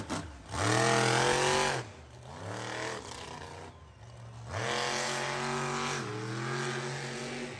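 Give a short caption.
Monster truck engine revving hard over and over, its pitch climbing and dropping with each burst of throttle, with a few brief lulls between runs.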